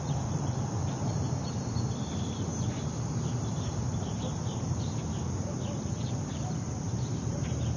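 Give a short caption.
Outdoor ambience: wind rumbling on the microphone under a steady high-pitched drone.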